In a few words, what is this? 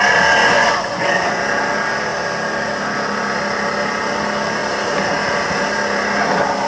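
ATV engine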